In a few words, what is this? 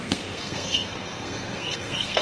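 animal chirps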